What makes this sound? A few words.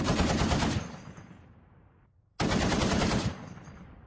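machine gun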